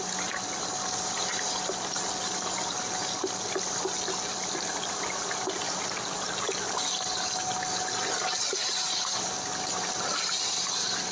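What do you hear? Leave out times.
Chicken and whole tomatoes frying in oil in a karahi: a steady sizzle and bubble with scattered sharp clicks.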